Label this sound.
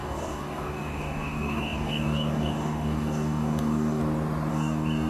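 animal call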